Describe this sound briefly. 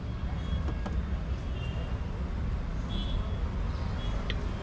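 Steady rumble of city street traffic, with a few short high tones and an odd click over it.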